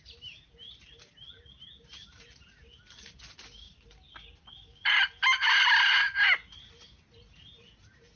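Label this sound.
rooster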